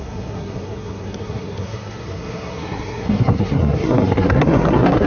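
Moving passenger train, a steady rumble heard from inside the carriage. A little past three seconds in it gets much louder, with wind buffeting the microphone at an open window.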